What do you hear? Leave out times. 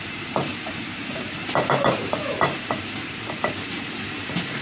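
Pieces of green chilli, garlic and ginger tipped from a plate into a wooden mortar.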